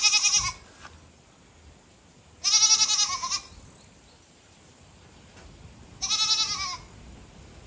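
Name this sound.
kitten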